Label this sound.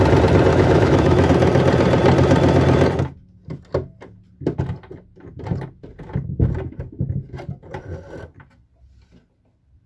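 sewing machine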